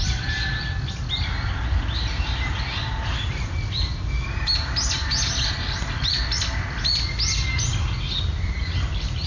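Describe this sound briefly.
Small birds chirping and twittering on and off, many short high calls, over a steady low background rumble.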